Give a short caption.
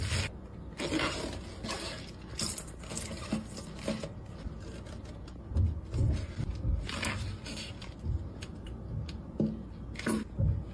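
Water and a green scouring pad being worked in a stainless steel kitchen sink: splashing and dripping, with many short sudden strokes of handling.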